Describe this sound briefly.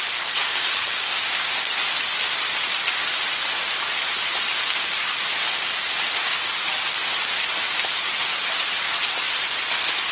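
Steady rain falling on leaves and plants: an even hiss with a few sharper single drop hits now and then.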